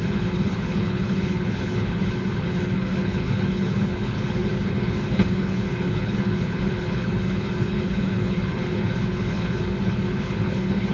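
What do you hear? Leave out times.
Airbus A320neo cabin noise from a seat over the wing with the engines at taxi idle: a steady low rumble with a few even hum tones running through it, unchanging throughout.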